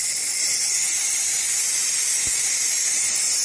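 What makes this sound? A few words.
pressure cooker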